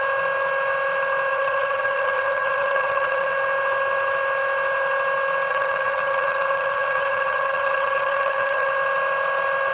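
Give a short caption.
Underwater scooter (diver propulsion vehicle) motor running at a steady speed underwater.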